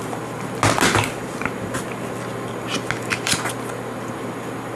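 Hockey trading cards handled in the hands: sharp clicks and snaps of card stock as a card is turned over within a small stack, loudest about a second in and again in a short cluster around three seconds.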